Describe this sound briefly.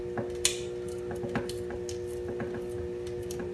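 Scattered, irregular light clicks and taps of hand tools working on hose clamps.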